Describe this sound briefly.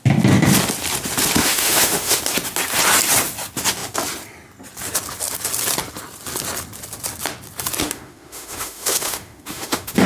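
Clear plastic wrapping crinkling and tearing as it is pulled and peeled off a parcel wrapped in pink anti-static foam: irregular crackling with a few short pauses and several louder, fuller handling bursts.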